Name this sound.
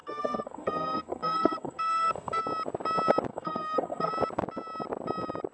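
variometer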